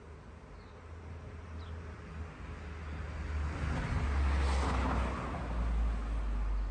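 A car driving past on the street, growing louder to a peak about halfway through and then fading, over a steady low rumble.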